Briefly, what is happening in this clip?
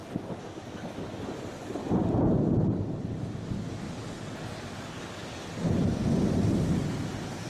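Thunderstorm: steady rain hiss.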